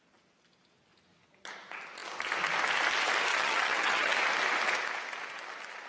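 Audience applauding: the clapping starts suddenly about one and a half seconds in, swells, then slowly dies away near the end.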